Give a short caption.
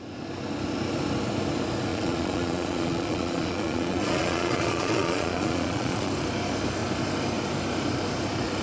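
A small metal lathe runs under motor power as a button cutter takes a pass along spinning poplar stock, making a steady whir with the hiss of the cut.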